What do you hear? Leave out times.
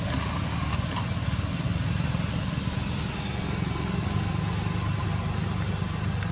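Steady low rumble of background noise, with a few faint high ticks.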